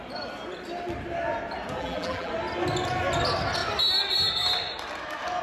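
Voices and chatter of players and spectators in a school gymnasium during a basketball game, with a short high whistle blast about four seconds in.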